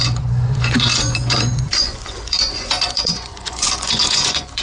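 Steel log chain rattling and clinking as it is handled and hooked around a log and the steel post of a log arch: a quick run of sharp metallic clinks. A low steady hum underneath stops about two seconds in.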